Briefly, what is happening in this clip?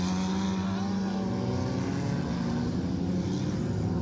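Several demolition derby car engines revving hard at once, their pitches rising and falling and overlapping, with now and then the crunch of cars ramming each other.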